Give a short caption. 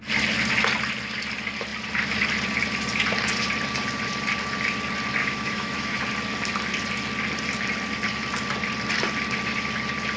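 A piece of chicken frying in deep hot oil.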